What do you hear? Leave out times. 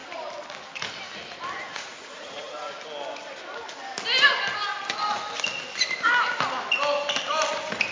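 Floorball game sound in a large sports hall: young players and spectators calling out and shouting over scattered sharp clacks of sticks hitting the plastic ball.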